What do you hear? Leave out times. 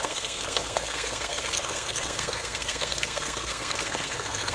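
Tap water pouring into a steel bowl of rice while a hand stirs the grains to wash them.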